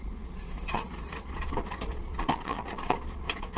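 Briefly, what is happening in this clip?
Caterpillar backhoe loader's diesel engine running steadily under load while the rear backhoe arm digs.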